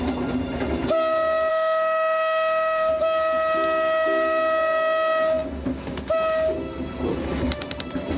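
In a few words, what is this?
train horn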